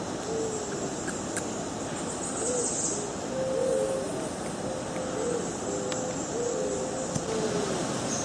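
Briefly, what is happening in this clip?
Low, cooing bird calls in short repeated notes, some held and some sliding down, over a steady high insect buzz.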